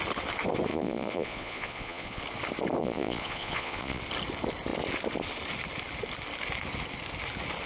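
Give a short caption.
Bicycle rolling along a dirt road.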